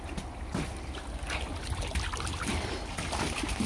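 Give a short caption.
Slime and water sloshing as a child climbs out of a paddling pool.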